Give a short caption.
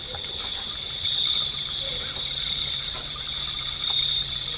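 Dusk chorus of insects calling.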